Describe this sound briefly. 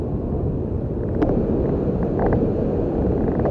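Steady low rushing noise of a waterfall.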